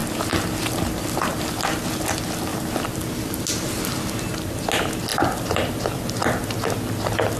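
Silicone spatula stirring thick chocolate batter in a glass bowl, with irregular sharp clicks as it knocks and scrapes against the glass. The clicks come closer together in the second half.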